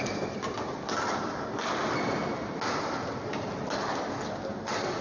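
Badminton rally: rackets striking the shuttlecock in sharp cracks about once a second, the loudest hit about one and a half seconds in, over the steady hum of the hall.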